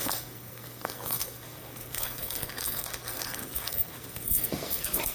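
Scattered light metallic clinks and jingling of hand tools and small parts being handled during motorcycle work, with a sharper clack about four and a half seconds in.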